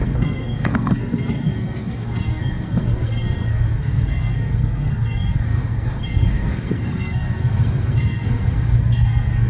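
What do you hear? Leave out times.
A miniature park train's locomotive approaching and pulling in.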